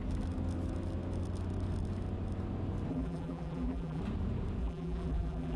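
BMW E46 M3's straight-six engine running steadily at speed, heard from inside the cabin.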